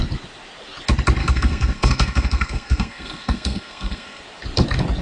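Typing on a computer keyboard: several bursts of keystrokes separated by pauses of up to about a second.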